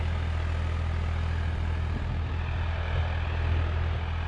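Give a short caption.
Swaraj 855 XM tractor's three-cylinder diesel engine running steadily under load while it pulls a disc harrow through tilled soil: a steady low engine hum.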